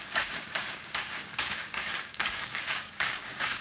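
Ice and rock salt rattling and sloshing in a plastic zip-top bag, shaken hard by hand at about three shakes a second. This is the bag-in-a-bag way of churning ice cream: the salted ice chills the cream mixture in the inner bag until it freezes.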